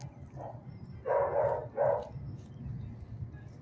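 A dog barks twice in quick succession a little over a second in, with a couple of fainter sounds just before.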